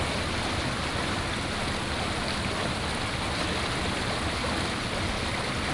泰和橫堤路閘, Taimali Township, Taitung County - Agricultural irrigation channel
Agricultural irrigation channel, Water sound
Binaural recordings, Sony PCM D100+ Soundman OKM II